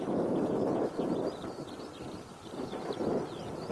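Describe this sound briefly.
Wind gusting across the microphone in an open field.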